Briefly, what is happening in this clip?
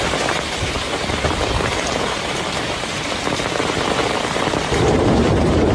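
Heavy rain pouring onto open stone paving, a dense steady hiss.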